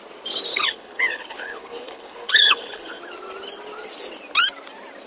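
Short, high-pitched animal calls: a falling call about half a second in, a few faint chirps, and two loud sharp calls about two and a half and four and a half seconds in.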